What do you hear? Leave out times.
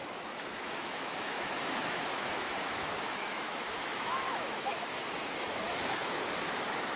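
Sea waves breaking and washing on a beach.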